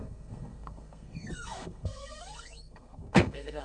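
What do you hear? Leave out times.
Car sounds: the idling engine stops.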